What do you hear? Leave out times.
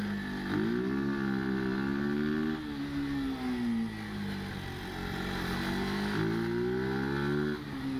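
Brixton Rayburn 125 motorcycle's single-cylinder engine pulling away and accelerating through the gears. Its pitch climbs and drops back at each shift.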